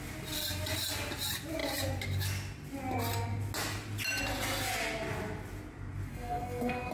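Metal spatula scraping and clanking against the inside of a metal wok as stir-fried long beans and tempeh are scraped out into a bowl, in irregular strokes with a few sharper knocks and a brief metallic ring.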